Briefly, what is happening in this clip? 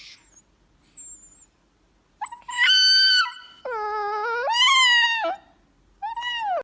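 A puppy howling in a series of about five short, high, wavering cries with silences between.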